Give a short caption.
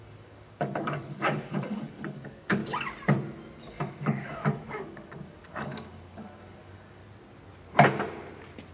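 Metal-on-metal clinking and scraping as the circular-blade roller of a stainless-steel vegetable dicing machine is slid by hand onto its shaft.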